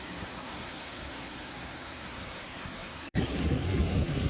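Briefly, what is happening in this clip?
Ocean surf washing on a beach, a steady hiss.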